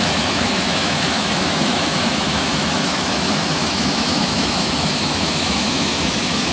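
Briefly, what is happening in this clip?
Small mountain waterfall cascading down a rocky stream into a pool: a steady, unbroken rush of falling and splashing water.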